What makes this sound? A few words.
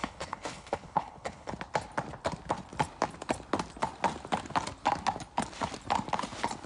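horse hooves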